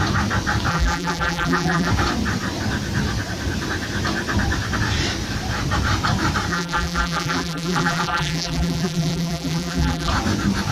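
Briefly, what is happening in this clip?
Pencil scratching on paper in rapid back-and-forth shading strokes, with a few short breaks between bouts.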